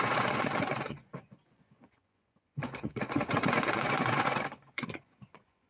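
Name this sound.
sewing machine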